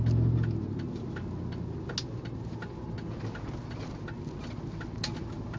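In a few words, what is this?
car exhaust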